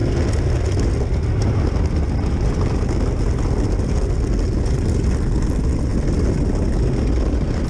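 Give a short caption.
Continuous loud rumble and rattle of a small toy car rolling over a gravel drive while it is towed, heard through a camera mounted on its hood.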